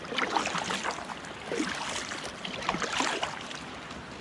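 Double-bladed kayak paddle dipping into and pulling through calm sea water: two strokes a couple of seconds apart, each with splashing and dripping.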